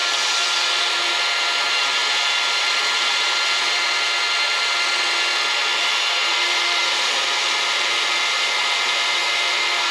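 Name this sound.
chainsaw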